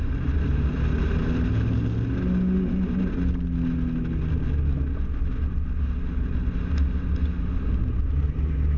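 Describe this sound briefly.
Chevrolet S10 pickup accelerating hard through an autocross course, its engine revving up and falling back several times over a heavy, steady low rumble.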